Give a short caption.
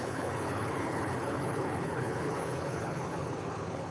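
Sany SY365H excavator's diesel engine running under load as the hydraulic boom and bucket dig, lift and swing a mass of roots and soil.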